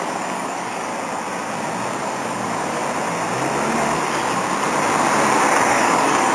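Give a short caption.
Traffic noise of a convoy of ambulances and trucks driving through a road junction.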